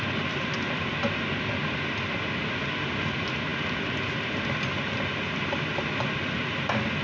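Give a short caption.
Sliced onions sizzling steadily in hot oil in a nonstick wok as they fry toward golden brown, with a couple of sharp clicks of the spatula against the pan as they are stirred.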